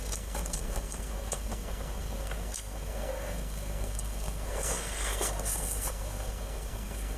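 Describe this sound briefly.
Close-up eating of glazed pork ribs: biting and chewing the meat off the bone, with many short wet clicks throughout, over a steady low hum.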